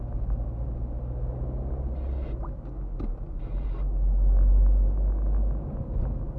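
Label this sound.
car interior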